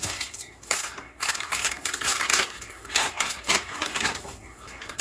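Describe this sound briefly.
Foil wrapper of a block of cream cheese crinkling as it is peeled off by hand, in irregular crackles.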